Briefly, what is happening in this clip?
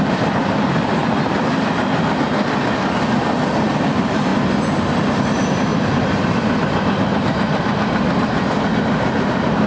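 A mixed manifest freight train's tank cars, autorack and covered hoppers rolling past, giving a steady, loud noise of steel wheels on rail.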